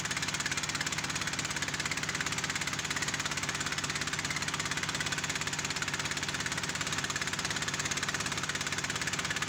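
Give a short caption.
Small engine powering a portable water-well drilling rig, running steadily at a constant speed.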